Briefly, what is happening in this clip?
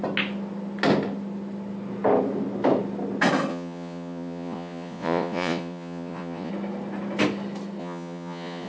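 Pool balls clacking during play, heard as sharp knocks.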